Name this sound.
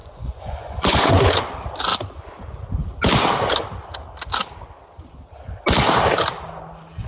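shotgun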